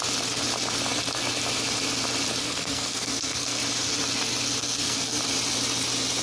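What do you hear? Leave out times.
Tomato pasta sauce simmering in a skillet, bubbling with scattered soft pops over a steady low hum.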